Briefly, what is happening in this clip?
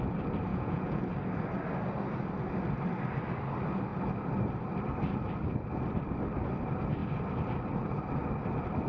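Steady, loud wind noise buffeting the microphone of a camera on a bicycle riding along the road.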